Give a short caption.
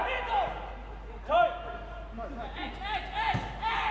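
Pitch-side sound of a football match: men's voices calling and shouting on and off, with a few short thuds of the ball being kicked.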